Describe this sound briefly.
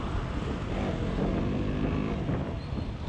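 KTM Duke 125 motorcycle being ridden through traffic: wind buffets the microphone over the steady note of its single-cylinder engine.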